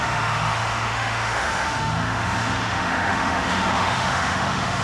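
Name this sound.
engine hum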